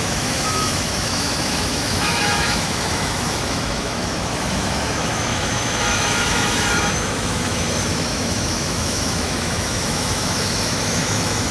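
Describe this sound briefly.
Diesel engine of a Doosan crawler excavator running steadily, a low continuous rumble.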